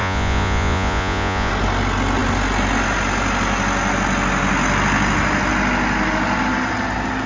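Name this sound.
backhoe loader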